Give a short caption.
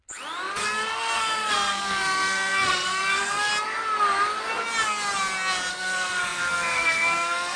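Maktec electric hand planer starting up and shaving a wooden beam in a fine finishing pass, its motor whine dipping in pitch again and again as the blades bite.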